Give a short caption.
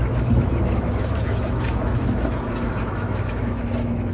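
Garden hose running, its water spraying and splashing as a dog is rinsed, with a steady low hum underneath.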